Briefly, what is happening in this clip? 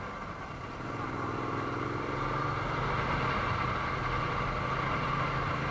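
Moto Guzzi V35's air-cooled V-twin engine pulling the motorcycle along at riding speed.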